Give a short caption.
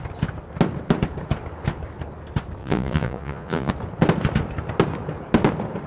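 Italian-style aerial firework shells bursting in quick succession.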